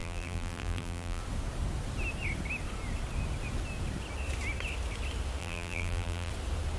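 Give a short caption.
Small birds chirping and twittering again and again over a steady low rumble and outdoor hiss, with a few sharp clicks.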